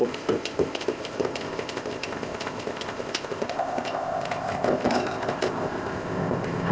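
A nut driver turning the screw of a hose clamp, clicking a few times a second, with a couple of louder metal knocks about four and a half and six and a half seconds in.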